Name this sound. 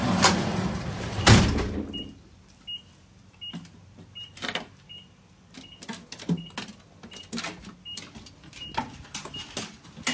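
vehicle chime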